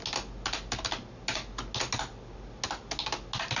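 Computer keyboard typing: short irregular runs of keystrokes with brief pauses between them.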